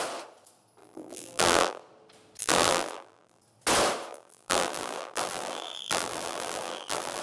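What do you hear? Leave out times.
Rapid-fire 9 mm pistol gunshots from several shooters on a firing line, loud and irregular, sometimes in quick runs, each with an echoing tail.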